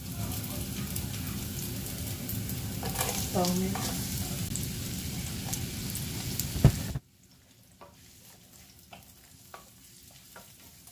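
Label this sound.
frying food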